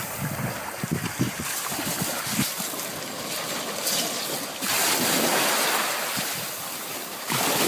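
Sea waves breaking and washing on a pebble beach, one wave surging up about five seconds in, with wind buffeting the microphone in gusts.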